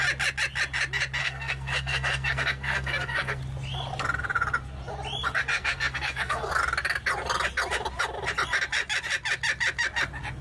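Laughing kookaburra giving its laughing call: two long bouts of rapid repeated notes, the second beginning about halfway through after a short lull. A low steady hum runs underneath.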